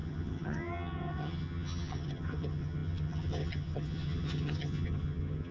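Black cat giving one short meow about a second in, rising slightly in pitch, over a steady low rumble. A few short high ticks follow.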